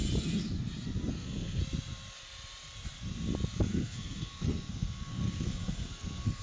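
Gusty low rumbling of wind buffeting the microphone, with a faint steady hum from about half a second in until near the end.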